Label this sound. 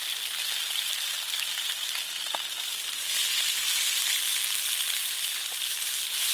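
frying food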